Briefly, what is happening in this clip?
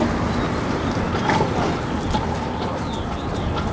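Steady street noise: a low rumble of traffic with a few faint clicks.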